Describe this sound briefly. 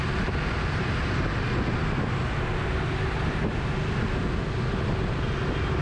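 Motorbike riding in traffic, heard from a camera mounted on the bike: steady engine and road noise with wind on the microphone.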